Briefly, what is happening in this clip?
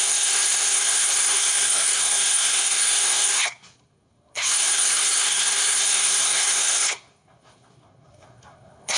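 Yasuka YID318 cordless brushless drill driving a 5 cm hex-head screw into mahogany in screwdriving mode. The motor runs with a steady high whine in three runs, rising in pitch briefly as each one starts.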